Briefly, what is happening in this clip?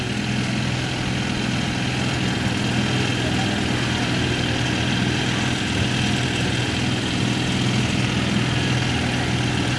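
Boat engine running steadily, a constant low hum with no change in speed.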